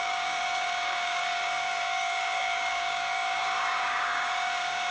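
Steady high-pitched whine over a loud rush of air, heard inside the cabin of a McDonnell Douglas MD-88 jet airliner.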